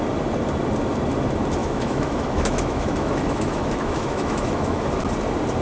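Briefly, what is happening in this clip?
Steady road and engine noise inside a camper van's cabin while it drives along, a continuous low rumble with no break.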